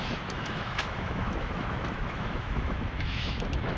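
Wind rumbling over an action camera's microphone on a moving bicycle, with road noise and a few light clicks.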